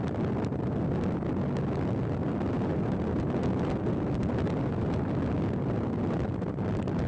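Steady wind rushing over the microphone of a moving motorcycle, with the Hero Passion Pro's single-cylinder engine running underneath.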